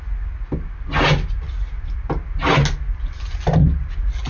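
Plastic shrink wrap on a sealed box crackling as it is slit with a knife and pulled open, in four short bursts about a second apart.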